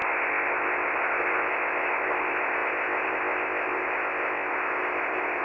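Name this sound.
radio static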